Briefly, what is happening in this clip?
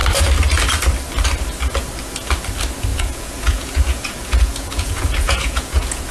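Typing on a computer keyboard.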